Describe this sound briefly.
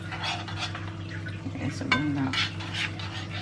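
A utensil scraping and clicking against a frying pan as a thickening sweet and sour sauce with capsicum and carrots is stirred, over a steady low hum.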